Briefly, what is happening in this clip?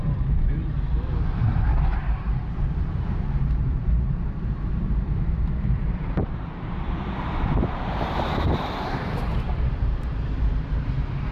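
Road noise inside a car cruising on a highway: a steady low rumble of engine and tyres, with a few brief swells of higher-pitched noise.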